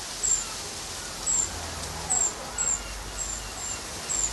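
Small birds chirping: short, thin, high chirps repeating about once or twice a second, with a low steady rumble underneath.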